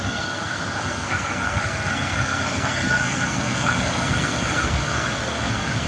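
Mitsubishi Fuso cargo truck's diesel engine pulling slowly up a steep grade, a steady low rumble growing gradually louder as it approaches.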